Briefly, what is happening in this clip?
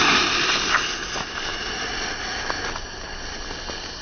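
Weco 'Crazy Claus' gold fountain firework spraying sparks with a steady rushing hiss.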